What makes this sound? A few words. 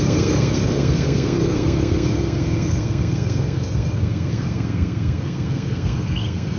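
traffic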